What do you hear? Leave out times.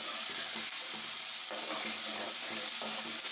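Taro root pieces with ginger-garlic paste and grated onion sizzling steadily in hot oil in a metal pot as they are stirred during sautéing (bhuna), with scattered clicks of the stirring utensil against the pot.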